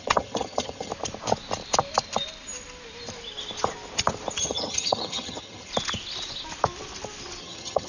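Stone roller rocked and rolled over a flat grinding stone, crushing green chilies. Stone knocks on stone in irregular sharp clacks, one to a few each second, with a light grinding scrape between them.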